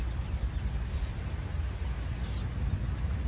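Steady low wind rumble on the phone's microphone, with a bird giving three short high chirps about a second apart.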